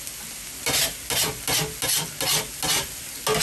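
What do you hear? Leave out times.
Metal bench scraper chopping and scraping egg on a hot steel flat-top griddle for fried rice.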